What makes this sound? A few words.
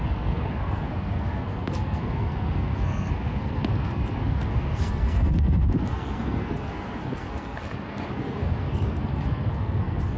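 wind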